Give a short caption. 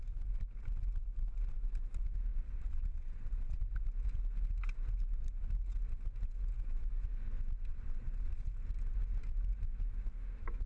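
Mountain bike rolling fast down a rough dirt singletrack: a continuous rumble of wind buffeting the helmet camera's microphone and tyres on dirt and stones, with scattered clicks and rattles from the bike.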